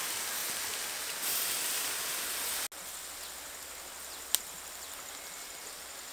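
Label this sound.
sizzling food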